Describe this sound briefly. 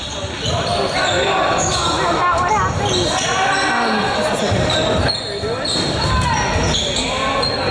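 A volleyball being struck and bouncing during a rally in a school gym, several sharp hits echoing in the large hall, with players' calls and spectators' voices throughout.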